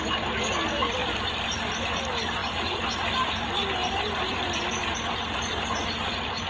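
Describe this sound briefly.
An engine running steadily, with an even low rumble throughout.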